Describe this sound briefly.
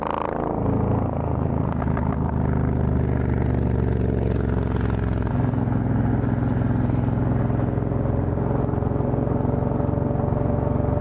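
Triumph Thunderbird motorcycle engine running steadily at cruising speed, heard from on the bike.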